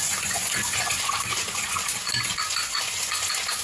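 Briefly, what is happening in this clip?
Egg, greens and rice sizzling and crackling in oil in a frying pan, with taps and scrapes of a wooden spatula stirring.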